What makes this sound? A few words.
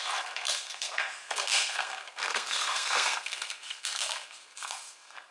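plastic packaging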